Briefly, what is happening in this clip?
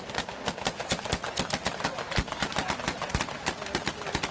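Batteria bolognese, a ground-level chain of firecrackers, firing as a dense, rapid string of cracking bangs.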